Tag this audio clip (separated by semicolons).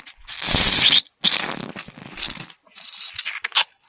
blood; flesh; gore; Squelch; Squelching; tear